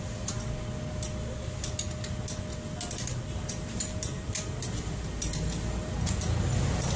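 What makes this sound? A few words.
ratchet wrench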